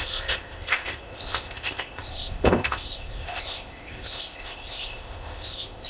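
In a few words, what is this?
bird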